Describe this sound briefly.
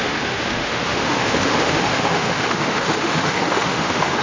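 Water splashing and trickling steadily down a small stacked-flagstone pondless waterfall.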